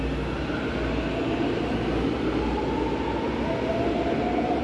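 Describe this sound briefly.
São Paulo Metro trains running through an underground station. A train pulls away.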